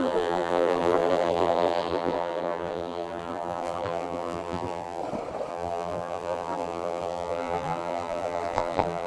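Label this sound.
stream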